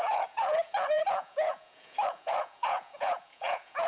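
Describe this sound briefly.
A pack of beagles baying over one another without a break, only brief lulls, as they run a rabbit's trail.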